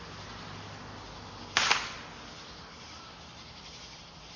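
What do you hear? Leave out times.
Three sharp firework bangs, each with a short echoing tail.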